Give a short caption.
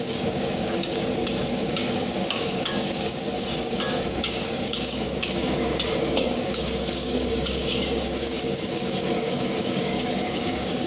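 Metal spatula stirring and scraping salted egg yolk in a wok over a gas flame, the mixture sizzling.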